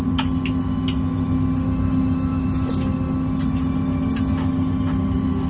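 A steady low hum made of several held tones, with light clinks of a metal spoon against a glass bowl every second or so as someone eats.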